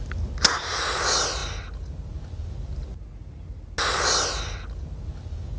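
Breath-activated Autohaler inhaler firing with a sharp click as the user breathes in through it, followed by about a second of rushing breath. A second rush of breath, just as long, starts abruptly about three and a half seconds in.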